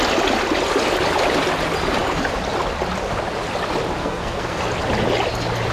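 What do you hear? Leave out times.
Rushing creek current, swollen and choppy after rain, flowing close past the microphone.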